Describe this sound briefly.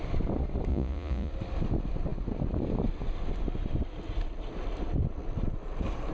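Wind buffeting the microphone of a shirt-pocket camera on a moving electric bike, a rough, gusty rumble.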